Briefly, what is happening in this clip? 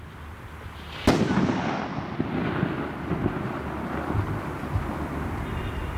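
Aerial consumer firework.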